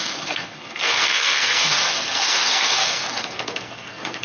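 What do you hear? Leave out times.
Hand work under the hood while an ignition coil is refitted.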